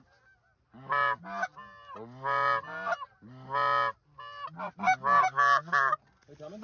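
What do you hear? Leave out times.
Hunters blowing Canada goose calls, loud series of honks and rapid clucks in bursts with short pauses between, calling to a flock of Canada geese.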